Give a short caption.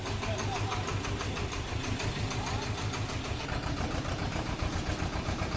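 Farm tractor's diesel engine running steadily under way, heard from on board, with a fast, even pulsing beat.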